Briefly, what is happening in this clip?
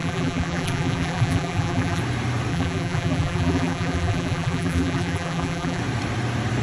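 Steady low hum throughout.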